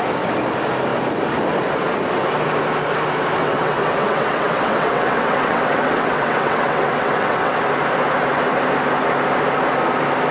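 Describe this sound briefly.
Unlimited hydroplane's gas-turbine engine running at speed.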